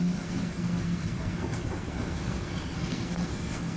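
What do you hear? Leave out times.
Empty freight flat wagons rolling past on the rails: a steady rumble and hum with a few sharp knocks.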